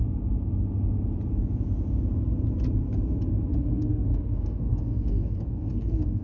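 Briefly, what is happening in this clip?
Car engine and road rumble heard from inside the cabin while driving: a steady low rumble.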